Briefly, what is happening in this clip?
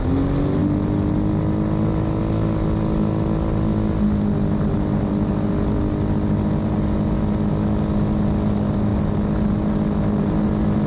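Hammerhead 250 go-kart's 250 cc engine, heard from the seat while driving.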